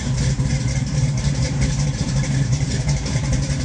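Big-block 468 cubic-inch V8 with a Comp Cams Muther Thumper roller cam, warmed up and idling steadily.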